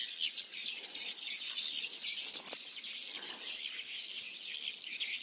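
Steady, dense high-pitched chorus of insects chirring, with scattered short high ticks or chirps over it.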